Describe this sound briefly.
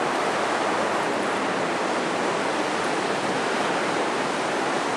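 Steady rushing of sea surf on a sandy beach.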